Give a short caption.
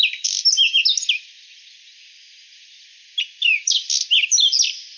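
Citrine wagtail singing and calling.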